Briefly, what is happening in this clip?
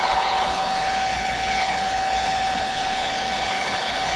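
Handheld Conair hair dryer running steadily, a constant whine over the rush of air, blowing on freshly airbrushed paint to dry it.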